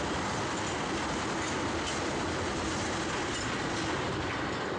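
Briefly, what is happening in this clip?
Freight train of ethanol tank cars rolling past in a loud, steady rush of steel wheels on rail.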